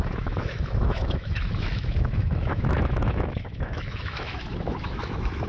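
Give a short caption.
Wind buffeting the microphone: a loud, gusty rumble that rises and falls unevenly.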